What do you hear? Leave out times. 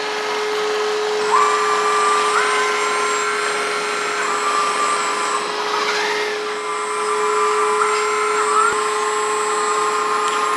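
Electric hydraulic pump of a 1/14-scale LESU Komatsu PC360 RC excavator running with a steady whine.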